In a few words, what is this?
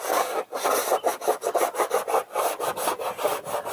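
rubbing cloth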